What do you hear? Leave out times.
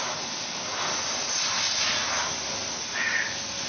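Air paint spray gun hissing as it sprays high-temperature paint onto a cast globe valve.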